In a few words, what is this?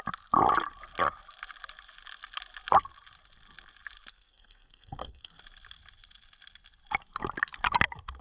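water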